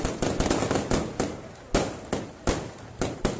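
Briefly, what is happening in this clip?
Fireworks display.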